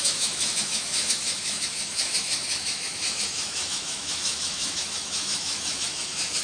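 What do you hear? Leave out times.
Steady hissing, rattling noise of running workshop machinery that does not change.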